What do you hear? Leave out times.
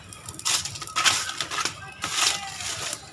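Dry leaves and twigs rustling and crunching as they are raked with a stick and pushed into a leaf-and-wood fire in a brick cooking stove. The sound comes in several separate scraping, crunchy bursts.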